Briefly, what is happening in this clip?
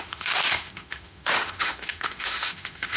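Plastic blister pack and card backing of a diecast toy car being crinkled and torn open.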